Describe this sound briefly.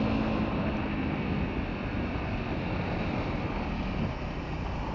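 125cc motorcycle engine running under way, mixed with wind and road noise.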